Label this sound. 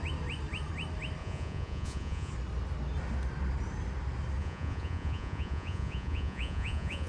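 bird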